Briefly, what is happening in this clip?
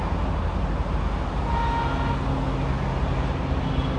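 Steady low outdoor rumble with a faint hum, like distant engines or traffic.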